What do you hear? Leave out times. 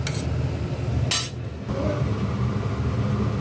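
Oil sizzling in a frying pan as egg is fried, under a steady low rumble.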